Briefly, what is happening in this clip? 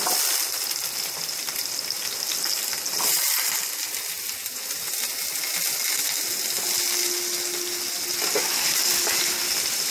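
Diced potatoes sizzling as they fry in a little hot oil in a non-stick pan.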